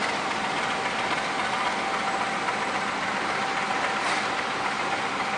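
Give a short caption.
KA Menoreh economy-class passenger coaches rolling slowly past on the rails as the train slows to stop at the station, a steady rumble of wheels on track.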